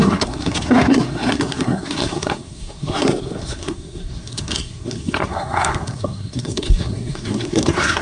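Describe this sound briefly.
Baby monkeys' short calls mixed with clicks, taps and knocks.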